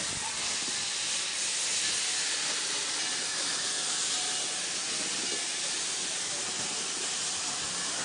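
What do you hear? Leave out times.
Steam locomotive Lehigh Valley 126 hissing steam steadily as it rolls slowly past.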